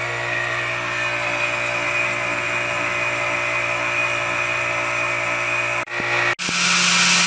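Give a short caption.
Small electric pressure washer running steadily, motor and pump giving a low hum with a whine above it, drawing water through a hose from a plastic drum.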